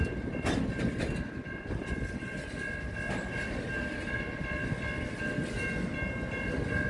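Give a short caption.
Long double-stacked container freight train passing close by: a steady rumble and clatter of wagons and wheels, with a constant high-pitched whine held over it.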